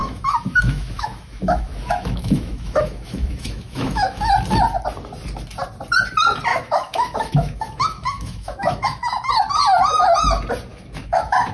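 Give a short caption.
Four-week-old Old English Sheepdog puppies whimpering and yipping in short high cries.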